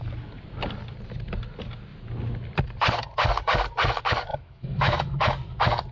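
Airsoft gun firing a quick, irregular string of single shots, about two to three a second. The shots begin about three seconds in and break off briefly halfway through.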